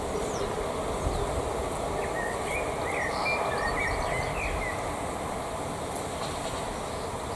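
Bees buzzing around flowering lavender, with wind rumbling on the microphone. A few short high chirps come in near the middle.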